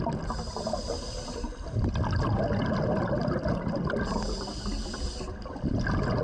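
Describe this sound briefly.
Scuba regulator breathing heard underwater.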